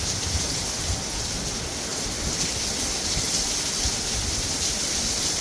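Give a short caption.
Heavy rain pouring steadily in a severe thunderstorm, with an uneven low rumble of wind gusts underneath.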